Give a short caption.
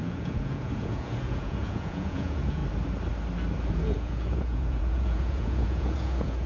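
Inside a moving car's cabin: a steady low rumble of engine and road noise as the car drives along.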